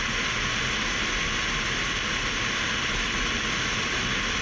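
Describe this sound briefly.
Wind rushing over a camera mounted on a glider's wing in flight: a steady, even hiss.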